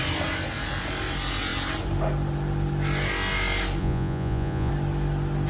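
Electric drill running steadily, used to lap the valves into their seats in a Perodua Kancil cylinder head. A constant motor hum with a noisy edge that twice drops away to a smoother hum, about 1.5 s in for a second and again for the second half.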